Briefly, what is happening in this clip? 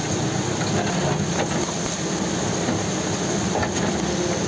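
ELEX 81A backhoe loader's engine running steadily under load as the rear bucket digs into wet ground, with heavy rain pouring down and a few sharp knocks.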